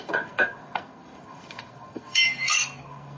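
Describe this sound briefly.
Metal parts clinking and clanking irregularly as a winch hook and hawse fairlead plate are handled against the winch and steel bumper.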